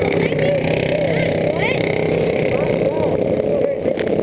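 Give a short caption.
Racing kart engines running in a steady, loud drone, with people's voices over it.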